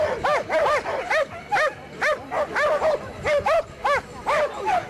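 A dog barking in a rapid, unbroken string of high yips, about two or three a second.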